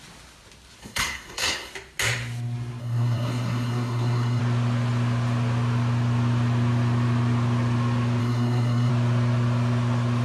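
Three wall-switch clicks in quick succession, then a bathroom exhaust fan starting up and running with a steady low hum and a rush of air.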